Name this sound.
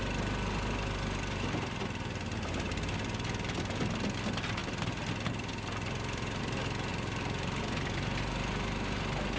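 small engine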